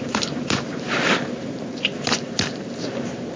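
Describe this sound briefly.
Light abdominal percussion with gloved fingers.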